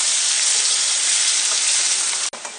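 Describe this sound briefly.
Chopped onion frying in hot oil in a kadai.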